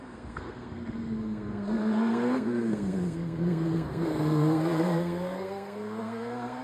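Single-seat hillclimb racing car's engine approaching and passing close by. Its note drops as it slows for the bend, then climbs steadily as it passes, loudest about four and a half seconds in, and accelerates away.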